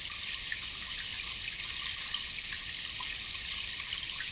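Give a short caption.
Tall rainstick's fill trickling down inside the tube: a faint, steady patter of many tiny ticks.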